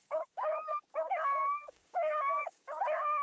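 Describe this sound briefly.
Beagles baying on a rabbit's scent as they run it through brush.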